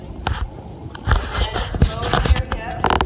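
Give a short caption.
Irregular sharp thuds and slaps of a volleyball being handled and caught during a setting drill on a hardwood gym court.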